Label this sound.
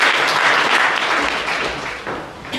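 applause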